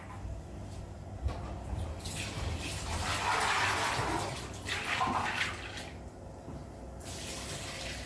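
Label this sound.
water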